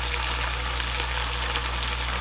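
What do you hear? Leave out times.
Slices of firm tofu sizzling in hot olive oil as they are laid into the pot one by one.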